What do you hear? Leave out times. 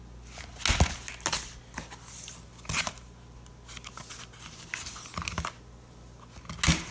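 Plastic DVD cases being handled and flipped through on a wooden table, with sharp plastic clicks and knocks.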